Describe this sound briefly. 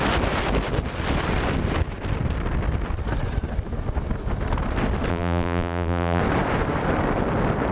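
Wind buffeting the microphone over the steady rumble and rattle of a wooden roller coaster train running fast along its track.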